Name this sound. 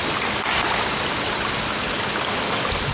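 fishing lure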